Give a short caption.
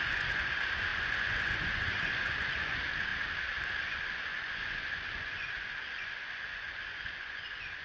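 Outdoor dawn ambience in a storm.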